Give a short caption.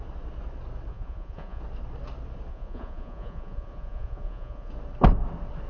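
A car's trunk lid slammed shut.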